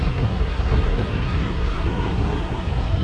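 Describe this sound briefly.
Motorcycle on the move, its engine running steadily under heavy wind rumble on the microphone.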